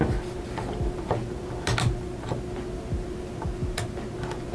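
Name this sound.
bipod clamp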